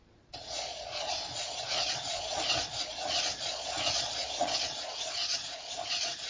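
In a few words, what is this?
dip pen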